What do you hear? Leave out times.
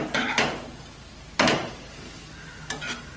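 Two steel ladles tossing noodles and vegetables in a kadai, scraping and clanking against the pan in short, irregular strokes, over a steady sizzle of frying.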